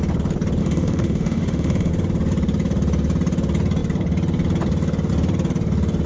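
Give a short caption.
Small engine of a wooden outrigger fishing boat (bangka) running steadily under way, over wind and water noise from the choppy sea.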